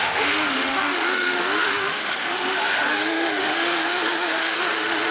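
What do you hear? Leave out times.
Motocross bike engine revving hard.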